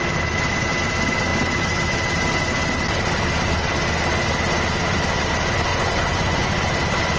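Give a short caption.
Steady engine and rotor noise of a helicopter in flight, an even rush with a high, constant whine over it.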